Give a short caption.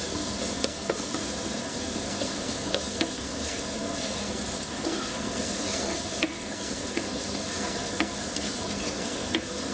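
Chopped onion and garlic sizzling in oil in a nonstick frying pan, stirred with a spatula that clicks and scrapes against the pan now and then.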